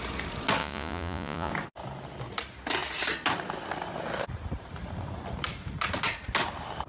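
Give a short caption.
Skateboard on stone paving: wheels rolling with a steady rumble, broken by sharp pops and clacks as the board strikes the ground.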